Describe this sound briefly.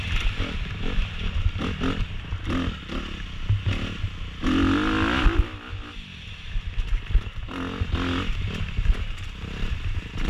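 Dirt bike engine revving up and easing off again and again under hard riding.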